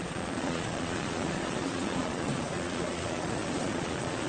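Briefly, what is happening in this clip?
Heavy rain falling steadily: a dense, even hiss that swells briefly a few times.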